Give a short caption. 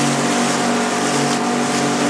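A small motorboat's engine running steadily, with water rushing and splashing along the hull in repeated surges.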